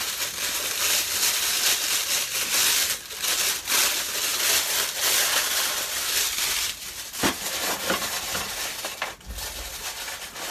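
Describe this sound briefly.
Plastic packaging crinkling and rustling as it is handled and unwrapped by hand, with a few light knocks.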